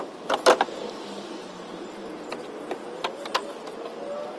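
A few faint clicks and knocks, the loudest a double knock about half a second in and lighter ticks a few seconds later, with a faint squeak near the end.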